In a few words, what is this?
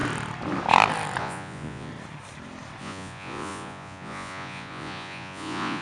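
dirt bike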